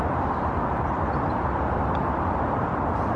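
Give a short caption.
Steady outdoor rush of wind and distant road traffic.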